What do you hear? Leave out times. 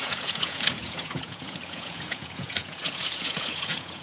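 Water lapping and trickling against a small wooden boat's hull, with scattered light clicks and rustles.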